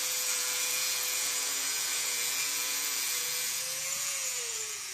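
Handheld electric angle grinder running, its cutting disc grinding through a black mounting strip of an aftermarket car grille that is too thick to fit the bumper. The motor's whine holds steady, lifts slightly, then falls in pitch and fades near the end as the grinder winds down.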